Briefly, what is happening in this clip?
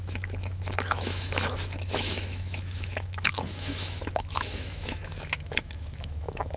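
Close-miked chewing of a Subway sub sandwich, with many wet mouth clicks and soft crunches.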